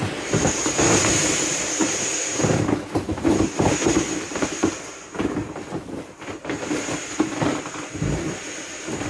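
Air hissing out of an inflatable vinyl parrot swim ring as it is squeezed to deflate it, with the vinyl creaking and crackling under the squeezing. The hiss comes and goes in spells and stops at the end.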